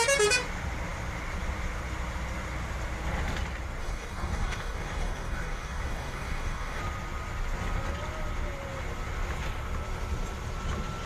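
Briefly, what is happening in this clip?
Steady diesel engine and road noise inside a moving bus's cab.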